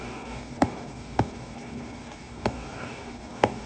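Five sharp, short taps on a tablet touchscreen, coming at uneven intervals while spline control points are being placed and dragged, over a faint steady room hiss.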